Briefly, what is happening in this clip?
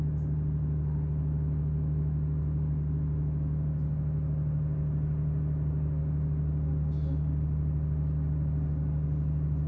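Steady low drone of an Irish Rail 29000 class diesel multiple unit's underfloor diesel engines, heard from inside the carriage as the train creeps along the platform and stops.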